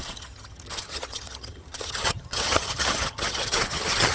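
Clear plastic bag crinkling as it is pulled off a camera lens. Faint for about the first second, then louder and busier crackling from about two seconds in.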